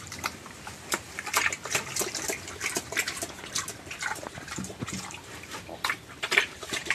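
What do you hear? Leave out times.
A large pig eating wet grain mash from a metal basin: irregular chomping, smacking and slurping.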